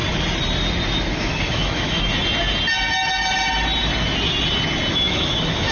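Steady traffic and street noise, with a horn sounding once for about a second, roughly three seconds in.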